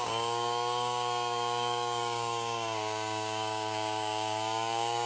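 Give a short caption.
Large Stihl two-stroke chainsaw cutting through a felled log, holding a steady high engine note under load.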